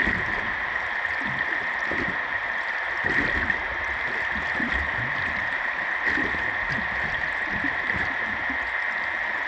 Klaipėda, Lithuania, underwater machinery
hydrophone recording. a lot of engine's sounds underwater
5 May 2016